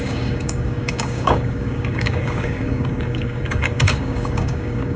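A few scattered computer keyboard keystrokes, single taps spaced a second or more apart, faint over a steady low hum.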